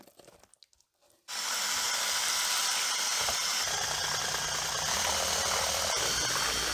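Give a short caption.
Power drill with a mixing paddle stirring plaster into water in a plastic bowl.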